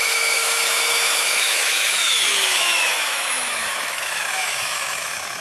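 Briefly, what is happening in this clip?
Evolution R210CMS 210 mm compound mitre saw running at full speed with a steady high whine while its blade is lowered through a piece of wood.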